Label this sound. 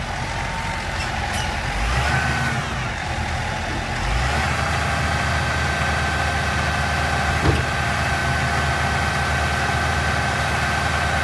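tractor engine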